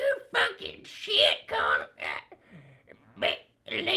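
A man's voice in a put-on character voice, speaking in short choppy bursts with a quieter stretch in the second half, not clear enough to come out as words.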